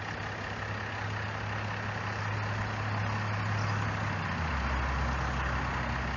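A vehicle engine running steadily with a low hum that drops to a lower pitch about four and a half seconds in.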